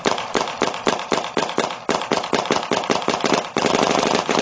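Vicious Geo 2 paintball marker with a Unitech barrel dry-firing, with no paint loaded: a string of sharp shots about four a second, then for the last second or so a fast burst of about a dozen shots a second.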